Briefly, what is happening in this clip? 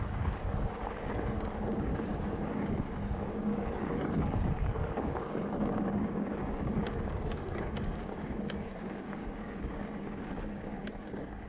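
Mountain bike tyres rolling over loose gravel, with wind rushing over the microphone.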